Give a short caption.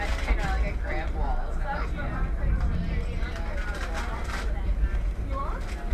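Steady low rumble of a moving passenger vehicle, heard from inside the cabin, with voices talking over it.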